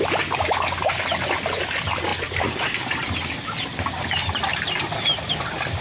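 Pigs feeding at a trough, with many short chewing clicks and smacks, and short high falling chirps in the second half.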